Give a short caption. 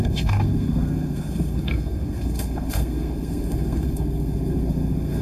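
A few sharp knocks and clicks as a pig's water bowl and bucket are handled for ice-busting.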